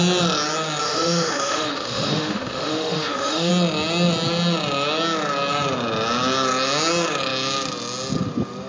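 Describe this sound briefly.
OS .40 FP two-stroke glow engine of a radio-controlled model airplane in flight.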